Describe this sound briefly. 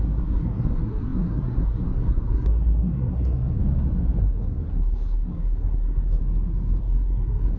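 2008 Skoda Octavia 1.9 TDI four-cylinder diesel driving in town, heard as a steady low engine drone with tyre and road rumble.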